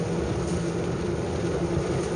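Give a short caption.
Outboard motor of a 21-foot flats catamaran running steadily at speed, over a constant rush of wind and water noise.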